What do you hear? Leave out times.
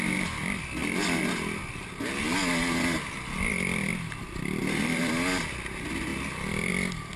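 KTM 300 EXC two-stroke dirt bike engine revving up and down over and over as the throttle is opened and closed.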